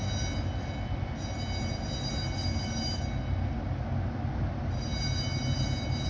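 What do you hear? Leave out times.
Low steady drone of the motor vessel Great Republic's diesel engines as the ship moves through the canal.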